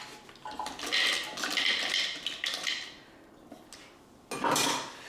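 Rinsed, soaked almonds tipped from a sieve into a plastic food processor bowl, rattling and clicking for about two seconds. Near the end comes a short, sharp clatter of hard plastic on the processor.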